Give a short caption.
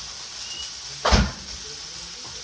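Mixed vegetables sizzling in butter and garlic in a skillet, a steady frying hiss with a few faint ticks.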